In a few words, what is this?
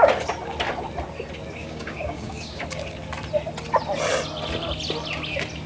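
chickens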